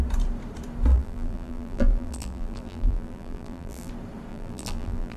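A few scattered computer keyboard keystrokes and mouse clicks, irregularly spaced, over a faint steady hum.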